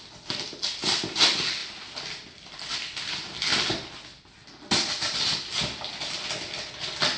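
Wrapping paper being torn and crinkled by hand as a present is unwrapped, in a string of irregular rustling bursts, with a sharper, louder rip about four and a half seconds in.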